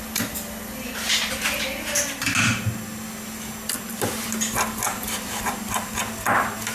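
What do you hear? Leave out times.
Scattered light clicks and taps of tweezers, fingers and a small screwdriver handling phone parts: a flex cable being pressed into an iPhone 6 housing.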